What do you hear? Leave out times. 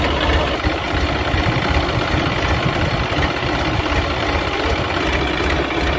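Massey Ferguson 5245 DI tractor's three-cylinder diesel engine running steadily as the tractor sits stuck in mud.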